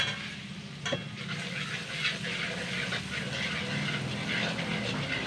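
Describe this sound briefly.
Onions, tomatoes and spices sizzling in a metal wok as they are stirred, with a steel ladle scraping and knocking against the pan.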